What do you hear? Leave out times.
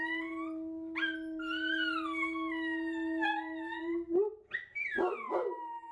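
Dogs howling, long overlapping howls.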